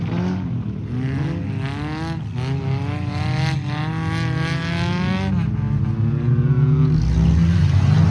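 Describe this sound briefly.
Several old banger race cars with their engines revving hard, the pitch of each engine climbing and dropping through the gears as they race past.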